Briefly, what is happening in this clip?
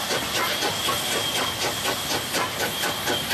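DSB class F steam tank locomotive No. 654 pulling away with its train.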